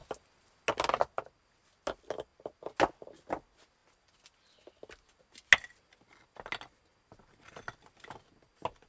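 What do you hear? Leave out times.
Irregular light knocks, clicks and rustles of handling, coming in scattered clusters with short quiet gaps between them.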